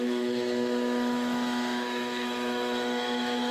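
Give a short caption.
CNC gantry mill high-speed milling 6061 aluminum with a 1/2-inch two-flute carbide end mill at 8000 RPM.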